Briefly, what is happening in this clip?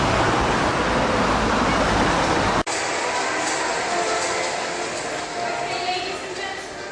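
Steady noise of road traffic, cars and vans, passing close by on a city bridge's roadway.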